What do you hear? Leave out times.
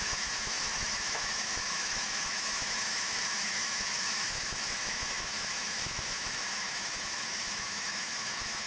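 Sawmill band saw running steadily while ripping timber planks lengthwise: a loud, continuous, mostly high-pitched sound of the blade cutting wood.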